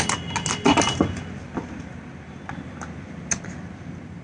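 Black plastic screw lid being twisted off a white plastic cosmetic jar: a quick run of clicks and crackles in the first second or so, then a few faint isolated ticks.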